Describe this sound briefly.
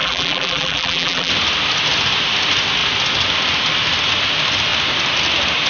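Model trains running on a layout: a steady hiss with a low rumble underneath, and faint voices in the background.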